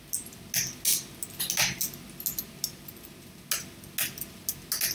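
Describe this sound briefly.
Typing on a computer keyboard: a run of keystroke clicks at an uneven pace.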